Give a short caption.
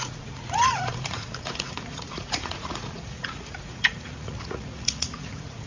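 Baby monkeys eating and scuffling over a banana in a wire cage: chewing and scattered clicks and rustles.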